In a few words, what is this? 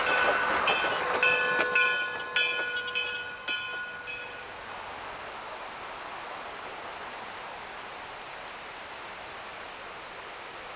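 steam locomotive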